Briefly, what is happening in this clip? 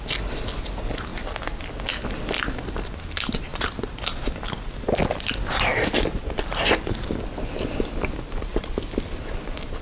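Close-miked eating of soft cream cake: wet chewing and mouth sounds with many irregular sharp clicks.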